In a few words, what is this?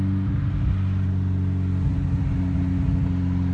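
car engine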